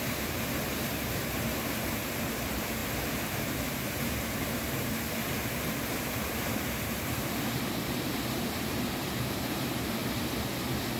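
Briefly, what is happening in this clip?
Waterfall.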